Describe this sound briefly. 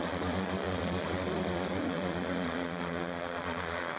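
de Havilland Canada Twin Otter turboprop engines and propellers running at taxi power as the plane taxis toward the listener.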